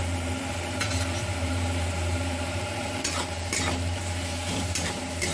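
Onion-tomato masala with chili-ginger-garlic paste sizzling in oil in a kadhai, stirred with a metal spatula, with several sharp scrapes of the spatula against the pan.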